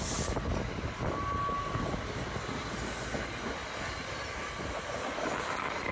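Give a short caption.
NJ Transit Comet passenger coaches passing close at speed, pulled by a PL42AC diesel-electric locomotive.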